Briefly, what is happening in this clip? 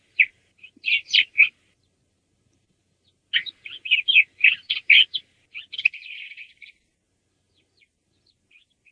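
European starling calling.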